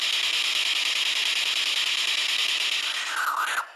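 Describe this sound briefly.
Spirit box (radio sweep device) scanning through radio frequencies: loud hissing static broken by rapid clicks as it steps from station to station.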